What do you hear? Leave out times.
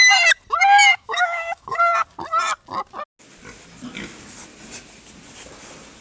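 A pig squealing in a quick series of about ten short, high calls.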